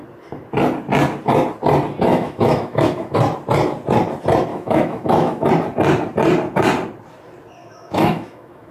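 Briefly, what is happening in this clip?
Fabric scissors cutting through printed cloth on a cutting table.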